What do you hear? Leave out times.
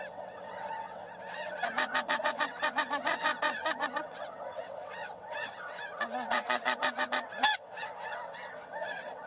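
A large flock of snow geese calling overhead: a dense, continuous chorus of high honks. Louder sharp calls stand out in short runs of three to five, and there are a few stretches of rapid, buzzy calling.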